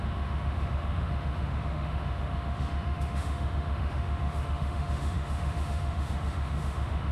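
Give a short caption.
Heavy cargo-handling machinery running steadily: a low engine drone with a fast, even pulsing beat and steady whining tones over it.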